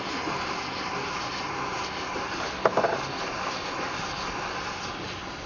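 Hot air rework station blowing at full air flow, a steady hiss, while it heats a phone board's plastic hybrid SIM card connector to lift it off. A single sharp click about two and a half seconds in.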